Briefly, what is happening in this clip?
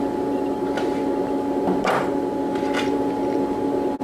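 A steady hum made of several fixed tones, with a few small clicks from handling small tools and parts.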